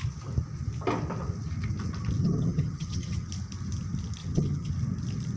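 Heavy rain pouring down: a steady rush with many scattered sharp ticks of drops striking nearby surfaces.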